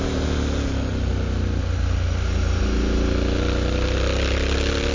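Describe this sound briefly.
Triumph Street Scrambler's 900 cc parallel-twin engine through a Zard aftermarket exhaust, under way: the revs climb and fall back several times as it pulls through the gears and shuts off for corners.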